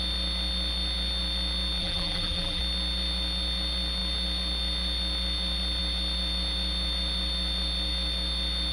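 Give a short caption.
Steady electrical hum with a high, thin whine and faint hiss, unchanging throughout.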